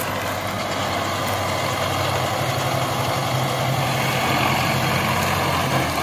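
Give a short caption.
Belarus tractor's diesel engine running steadily while it works its hydraulic front loader, lifting and dumping straw.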